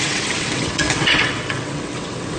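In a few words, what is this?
frying food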